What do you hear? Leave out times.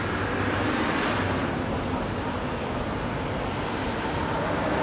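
Steady city road-traffic noise.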